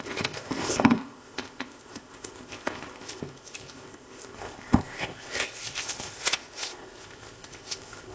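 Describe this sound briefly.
Gloved hands handling rubber breather hoses and plastic PCV parts in an engine bay: scattered light clicks, taps and rustling.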